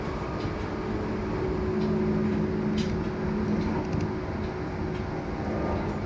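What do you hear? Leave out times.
Tobu 10030 series electric train running at speed, heard from inside the passenger car: a steady rumble of wheels on rail with an even hum at a couple of pitches and a few sharp clicks.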